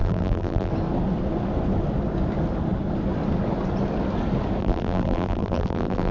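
Steady wind rumble on the microphone over small waves lapping at the shoreline, with a faint steady drone underneath.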